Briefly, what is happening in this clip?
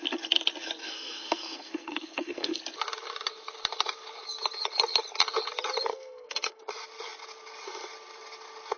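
Dishes being washed by hand in a stainless steel sink: plates, cups and utensils clink and knock against each other and the basin, with tap water running.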